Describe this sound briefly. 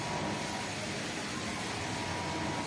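Pegasus WT600 flatlock industrial sewing machine stitching a topstitch seam.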